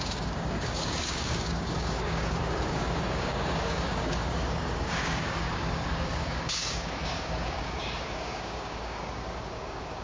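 Diesel-electric freight locomotive running as a light engine moving away, its low engine drone fading toward the end. Hisses of air come about a second in and about five seconds in, and a short, sharp burst of air comes near seven seconds.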